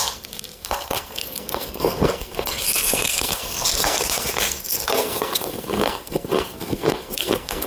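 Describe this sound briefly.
A person biting into and chewing soft, packed frost: a dense run of crisp crunches and crackles, with the frost crumpling as it is squeezed and broken in the hands.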